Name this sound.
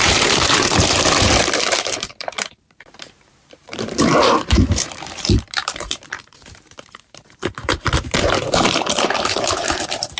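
plastic bag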